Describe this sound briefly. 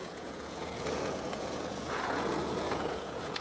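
Skateboard wheels rolling over rough pavement.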